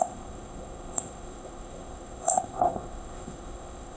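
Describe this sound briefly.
Computer mouse button clicks, about seven faint, separate clicks, some in quick pairs of press and release, as wire connections are clicked into place.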